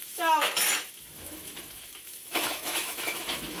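Metal kitchen utensils and cookware clinking and rattling, mostly in the second half, as a ladle is fetched to scoop pasta cooking water.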